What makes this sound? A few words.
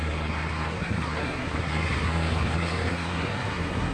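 vehicle engine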